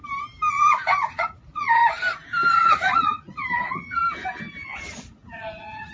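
A young girl's high, wavering wailing sobs in a run of cries with short breaks: tearful crying from joy at being given a kitten.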